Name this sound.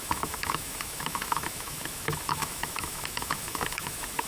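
clicks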